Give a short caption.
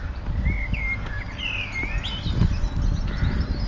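Birds calling in short, repeated chirps with quick rising and falling pitch, over a steady low rumble.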